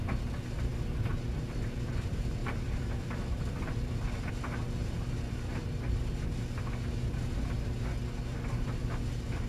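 Light, slightly uneven ticks about every half second to second over a steady low hum.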